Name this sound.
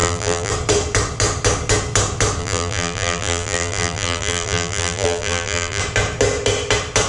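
hammer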